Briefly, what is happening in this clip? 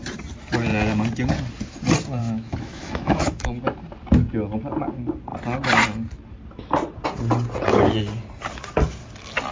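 Handling of unboxing packaging: plastic wrapping rustling and cardboard scraping, with irregular small knocks and clicks.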